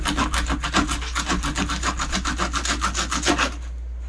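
A dive knife sawing back and forth to cut the head off a king kole on a plastic cutting board: a quick run of short cutting strokes, several a second, that stops about three and a half seconds in.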